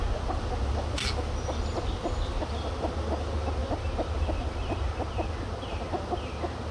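A single sharp click about a second in as a wooden frame is worked loose in a bee nuc box, followed by faint scattered handling ticks. Poultry cluck faintly in the background.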